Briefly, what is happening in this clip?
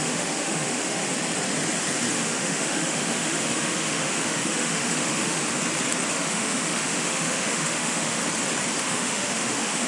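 A tall waterfall in spate after heavy rain, a muddy torrent plunging down a cliff, giving a steady, unbroken rush of falling water.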